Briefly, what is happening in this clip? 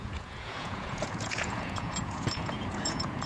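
Footsteps crossing dry, bare ground.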